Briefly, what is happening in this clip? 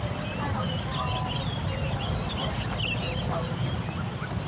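Outdoor ambience of many short bird chirps and calls scattered throughout, over a steady high-pitched insect drone and a low wind rumble.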